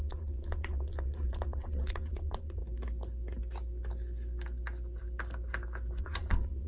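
Irregular small clicks and crackles of components and connectors being wiggled and pulled out of a desoldered circuit board, with one louder knock about six and a half seconds in, over a steady low hum.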